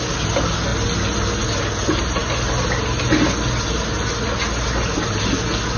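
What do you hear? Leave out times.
A steady hiss throughout, with a few faint scattered taps and clicks as a caique parrot clambers on and pecks at an empty cardboard paper-towel tube.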